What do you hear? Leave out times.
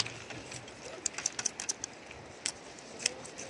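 Knife scraping scales off fresh fish.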